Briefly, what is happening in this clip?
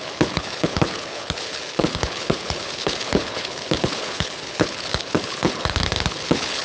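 A consumer 150-shot fireworks cake firing.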